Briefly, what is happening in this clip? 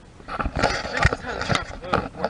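Handling noise from a handheld camera: a string of sharp knocks and rubbing as it is moved about, with some brief indistinct murmuring.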